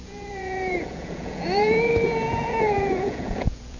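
A young child's voice making two drawn-out, wordless high-pitched cries: a short one, then a longer one that rises and falls. A sharp click follows near the end.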